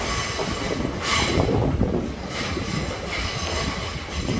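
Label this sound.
train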